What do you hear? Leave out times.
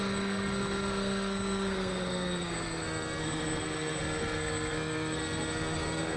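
The motor and propeller of an RC FPV model plane, heard from the plane's onboard camera: a steady whine over wind rush.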